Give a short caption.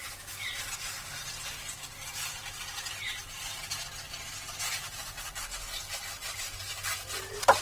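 Plastic-gloved hands rubbing and sliding over soft dough and a silicone baking mat. It is faint for most of the time.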